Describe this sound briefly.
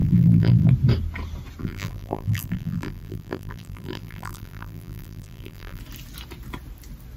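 A person eating crispy fried chicken tenders close to the microphone.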